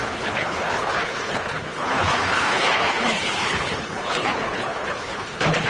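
Ice hockey game in progress: a continuous scraping hiss of skates on the ice, scattered sharp clacks of sticks and puck, and indistinct shouting from players and spectators.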